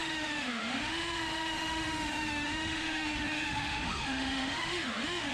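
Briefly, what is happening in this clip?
FPV drone's electric motors and propellers whining steadily.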